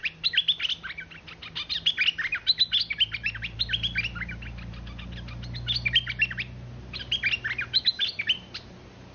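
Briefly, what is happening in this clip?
Stripe-throated bulbul singing.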